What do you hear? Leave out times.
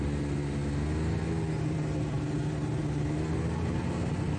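Snowmobile engine running steadily while riding, heard from the seat, its pitch wavering slightly as the throttle shifts.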